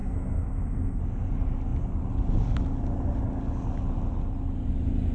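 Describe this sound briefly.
Fishing boat's engine running steadily with a low hum.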